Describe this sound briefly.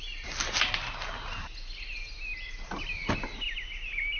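Small birds chirping and twittering in short repeated calls over a low steady hum.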